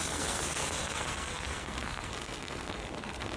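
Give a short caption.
Steady heavy rain falling, an even hiss and patter.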